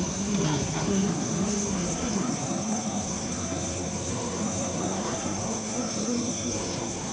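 Insects chirring steadily at a high pitch over a low background rumble, with a few light clicks about half a second in.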